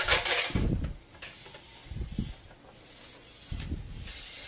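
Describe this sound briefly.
Clicks, rattles and knocks of cable connectors and wires being handled.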